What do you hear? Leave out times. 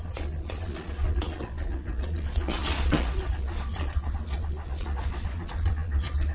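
Grooming shears snipping through a dog's coat in quick, irregular, quiet snips over a low steady hum.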